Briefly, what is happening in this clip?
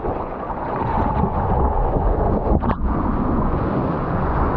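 Whitewater of a breaking wave rushing and splashing over a surfboard as it is ridden, with wind buffeting the board-mounted microphone.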